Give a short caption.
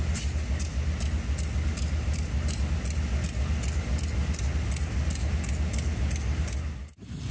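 Diesel locomotive heard from its cab.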